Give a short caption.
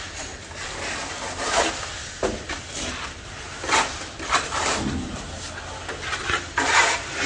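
Plastering trowel scraping and smoothing wet cement render across a brick wall: a run of short rasping strokes.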